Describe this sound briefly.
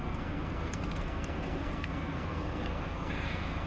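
Heavy diesel engine idling with a steady low hum under loud, even mechanical noise, with a few sharp knocks.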